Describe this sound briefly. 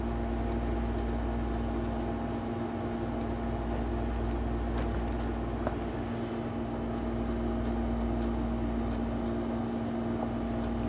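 Steady mechanical hum of a household appliance or fan running, with several fixed tones over a low rumble.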